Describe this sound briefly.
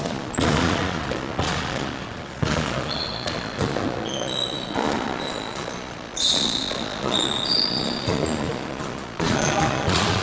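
Basketball shooting drill in a gym.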